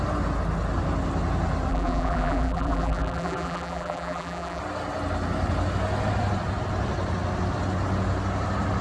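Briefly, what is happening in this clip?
Heavy diesel engines of earthmoving machinery, a bulldozer and dump trucks, running steadily.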